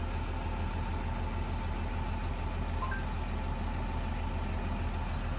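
School bus engine idling steadily, a low even rumble heard from the driver's seat.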